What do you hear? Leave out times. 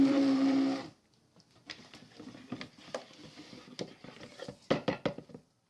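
Stick blender running in a plastic bucket of oils and lye solution, mixing cold-process soap batter.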